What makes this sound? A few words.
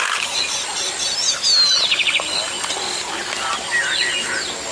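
bird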